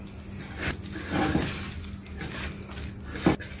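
A hand mixing raw chicken pieces with spice powders in a steel bowl: soft, irregular squishing and rustling strokes, one sharper knock near the end.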